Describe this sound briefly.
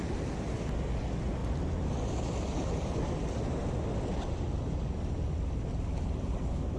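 Wind buffeting the microphone over small waves washing and breaking against the rocks of a breakwater, a steady rush with no distinct events.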